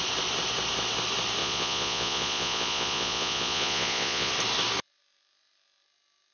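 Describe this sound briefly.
A 2x72 belt grinder running a 100-grit ceramic belt, with a steel knife blade held against the belt over a soft-backed platen.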